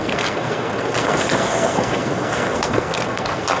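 Ice hockey game sound: skates scraping on the ice and several sharp clacks of sticks and puck, over a steady murmur from the crowd.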